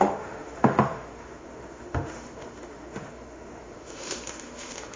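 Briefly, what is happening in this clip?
Pot of rice and vegetables at a rolling boil, bubbling steadily.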